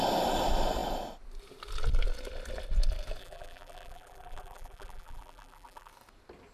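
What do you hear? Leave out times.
Coffee being poured into a cup.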